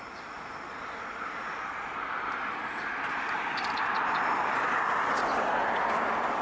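A car driving along the road beside the sidewalk, its tyre and engine noise a steady rush that grows louder as it approaches, loudest about five seconds in.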